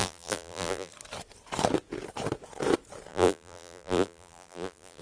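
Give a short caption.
Crushed ice being chewed.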